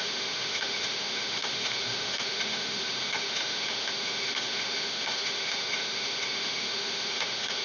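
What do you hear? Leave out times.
Scattered, irregular mouse clicks over a steady electrical hum from a computer.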